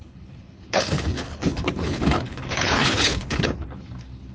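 A burst of clattering and scraping that starts about a second in and lasts a couple of seconds: computer circuit boards being handled and dropped into a plastic bin.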